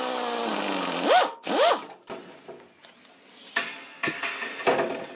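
Pneumatic air drill drilling the head off an aluminium blind (Avex) rivet: a steady whine that sinks slightly in pitch as the bit cuts, then two short rising whines as the trigger is blipped about a second and a half and one and a half seconds in. In the second half come a few light metallic clicks and taps.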